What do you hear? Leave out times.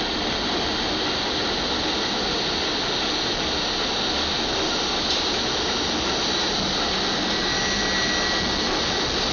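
R44 subway car running at speed, heard from inside the car: a loud steady rumble and roar of wheels on rail, with high steady whining tones that fade and return.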